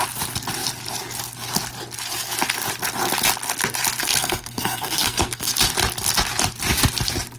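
Plastic bubble wrap crinkling as it is handled and unwrapped from around card packs. It is a dense run of crackles that grows louder about halfway through.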